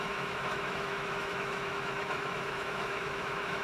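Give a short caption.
1953 LeBlond Dual Drive lathe running with its chuck spinning.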